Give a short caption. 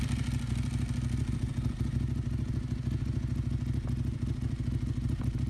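Ducati 1198's L-twin engine idling through a Termignoni exhaust with a steady, loud, lumpy pulse.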